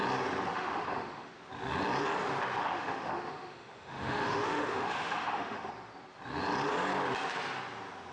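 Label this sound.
car engine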